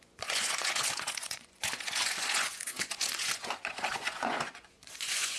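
Foil wrappers of 2018 Topps Chrome baseball card packs crinkling as the packs are handled and stacked, in several bursts with short pauses between them.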